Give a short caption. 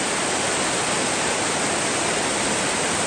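A rain-swollen creek in flood rushing over and between large boulders in a steady, loud churn of white water.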